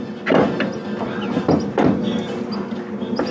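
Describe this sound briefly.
Several sharp knocks and clicks of metal parts being handled and fitted.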